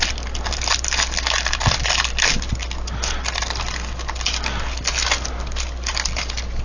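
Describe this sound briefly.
Clear plastic wrapping crinkling and tearing as it is peeled off a small stack of trading cards.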